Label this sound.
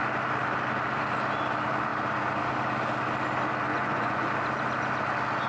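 background noise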